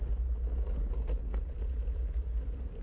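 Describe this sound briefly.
Wind buffeting the microphone in a steady low rumble while riding an electric skateboard, with road traffic passing.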